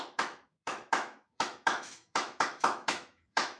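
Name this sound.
hand clapping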